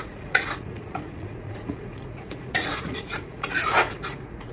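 Metal spatula scraping and knocking against a metal kadhai while stirring a thick, fried tomato masala with potato pieces, in a handful of separate strokes.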